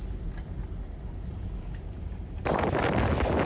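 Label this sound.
wind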